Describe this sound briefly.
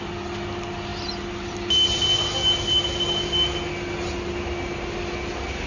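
Battery-electric city bus running at a stop, giving a steady electric hum.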